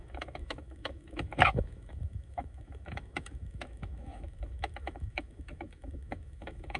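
Small irregular clicks and taps of a flathead screwdriver tip prying and scraping at hard plastic dashboard trim around the heater controls, with one louder click about one and a half seconds in.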